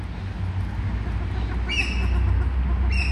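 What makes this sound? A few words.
duck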